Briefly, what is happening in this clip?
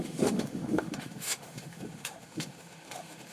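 A steady engine hum running at idle, with scattered sharp knocks and rustling.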